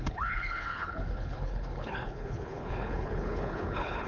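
A short, high-pitched squeal from a person, rising sharply and held for under a second, against steady street background noise.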